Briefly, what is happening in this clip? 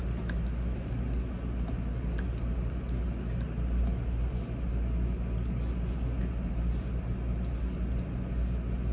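Typing on a computer keyboard: quick, irregular key clicks over a steady low hum.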